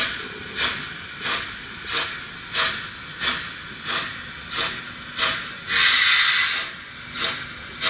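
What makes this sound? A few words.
model locomotive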